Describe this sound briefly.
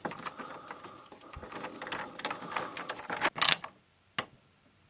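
A screwdriver turning the terminal screw on a breaker panel's neutral/ground bus bar to clamp the copper ground wire.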